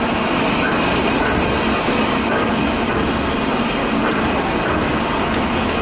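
LMS Black Five 4-6-0 steam locomotive No. 45407 running slowly into a station platform with its train: a steady rumble and hiss with faint regular beats.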